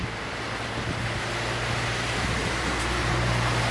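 Heavy rain in a strong, gusting wind, with wind rumbling on the microphone; it grows louder about three seconds in.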